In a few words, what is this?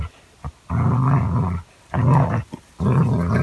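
dog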